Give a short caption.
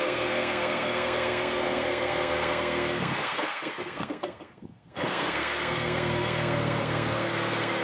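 Reciprocating saw cutting through old barn wall boards, its motor running steadily at full speed.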